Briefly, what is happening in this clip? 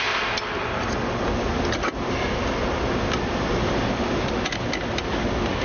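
Steady loud hum and rush of running brewery machinery, with scattered light metallic clicks and taps from a stainless pump casing and its clamp being handled.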